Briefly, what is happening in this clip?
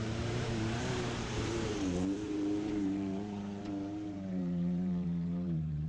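Off-road 4x4's engine revving hard under load as it climbs a hill, its pitch wavering up and down as the throttle is worked.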